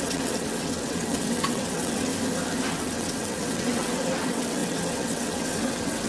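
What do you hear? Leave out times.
Pork belly sizzling steadily on a tabletop barbecue grill, a dense hiss with faint crackles and pops now and then.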